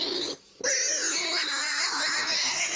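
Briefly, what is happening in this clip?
A piglet squealing in long, shrill, continuous squeals.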